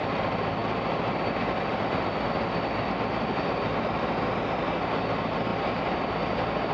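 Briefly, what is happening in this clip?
Steady drone of a Cessna 172's piston engine, propeller and airflow in cruise flight, heard from inside the cabin: a loud, even rumble with a low hum that holds unchanged throughout.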